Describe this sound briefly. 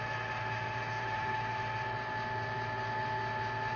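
Mini metal lathe's electric motor running with a steady whine.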